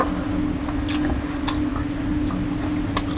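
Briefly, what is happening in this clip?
Two people eating rice by hand from steel plates: chewing, and fingers working the rice against the plates in scattered small clicks, over a steady low hum.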